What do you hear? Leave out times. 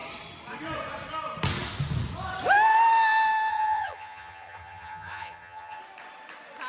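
Indoor volleyball rally: the ball being struck, sneakers on the hardwood court and shouts from players and spectators.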